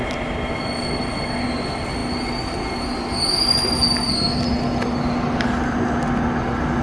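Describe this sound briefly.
KHI C151 metro train running through a tunnel, heard from inside the car.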